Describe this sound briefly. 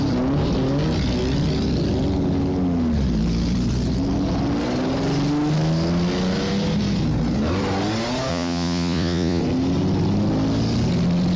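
Historic pre-1961 Grand Prix car engines running and blipped, the cars passing one after another at low speed. The engines rev up and drop back again and again.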